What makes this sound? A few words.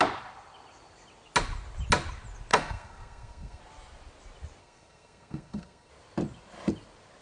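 hammer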